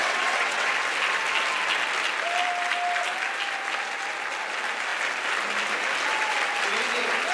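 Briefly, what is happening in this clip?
A large audience applauding steadily and at length in a hall, welcoming a speaker to the podium.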